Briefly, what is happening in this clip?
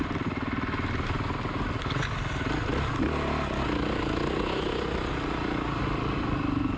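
Motocross dirt bikes racing on the track, their engines revving up and down over and over in a continuous loud run of engine noise.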